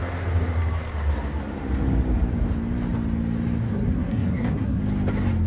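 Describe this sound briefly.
Side-by-side UTV engine running steadily while driving over a dirt and gravel road, with road and tyre noise.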